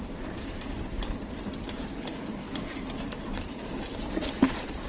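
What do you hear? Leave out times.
Mountain bike riding over a rough forest trail: tyre noise and a steady rattle, with a few sharp knocks over bumps.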